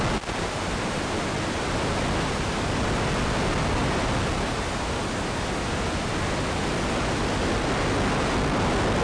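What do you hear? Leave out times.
Onboard audio of an FPV drone in flight.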